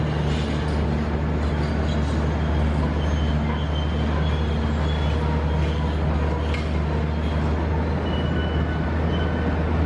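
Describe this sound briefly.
Caterpillar 385B long-front demolition excavator working, its 15.8-litre Cat 3456 diesel running steadily under load with the hydraulics whining as the high-reach boom and attachment move.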